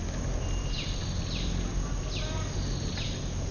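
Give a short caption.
Insects droning steadily at one high pitch.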